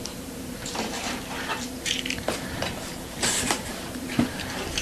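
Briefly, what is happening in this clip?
Trading-card packaging being opened and handled: irregular crinkles, scrapes and small clicks, with a faint low steady hum underneath.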